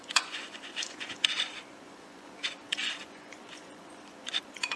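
Metal spoon scraping and clinking against dishware while scooping and spooning chili fish sauce, in several short clusters of scrapes.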